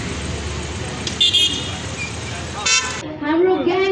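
Two short horn toots over steady engine and outdoor noise from a row of scooters and motorbikes, then a man's voice over a crowd near the end.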